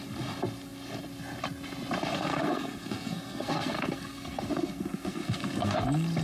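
Irregular knocks and scrapes from a gloved hand handling frosty wooden gear, over a steady low hum. Near the end comes a brief low wavering tone that rises and then falls.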